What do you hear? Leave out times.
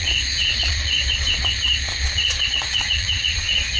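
Crickets chirping: short trains of high chirps repeating steadily, over a constant high insect whine and a low hum.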